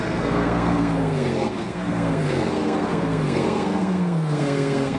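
Sports racing cars passing close by at speed, one after another. Each car's engine note drops in pitch as it goes past.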